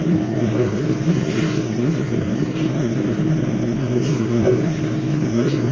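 Steady mechanical hum with one constant low tone, with a few faint, brief rustles as a cloth cover is pulled off a wire cage.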